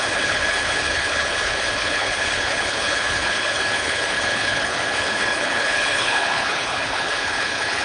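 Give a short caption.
Handheld hair dryer running steadily as it blows wet hair dry: a constant rush of air with a thin, steady whine from its motor.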